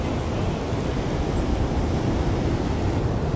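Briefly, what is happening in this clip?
Steady wash of ocean surf breaking onto a beach of rounded lava cobbles, a loud even noise with no rhythm or tone.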